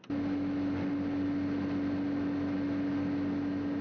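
Sludge-dewatering decanter centrifuges at a wastewater treatment plant running: a loud, steady machine hum with one constant tone, starting abruptly a moment in.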